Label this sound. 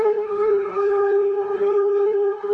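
model train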